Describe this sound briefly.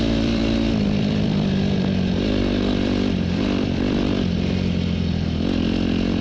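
Dirt bike engine heard close up from on the bike, revving up and down repeatedly as the rider works the throttle and gears under load.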